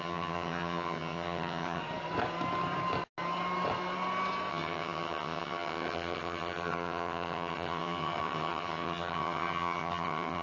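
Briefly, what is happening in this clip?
Philips electric hand mixer running steadily, its twin beaters whisking chocolate génoise batter in a bowl.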